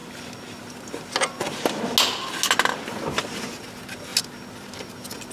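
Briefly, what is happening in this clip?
Scattered clinks, knocks and rubbing as a ribbed serpentine (auxiliary) belt is worked off the engine's pulleys while the belt tensioner is held up with a socket wrench.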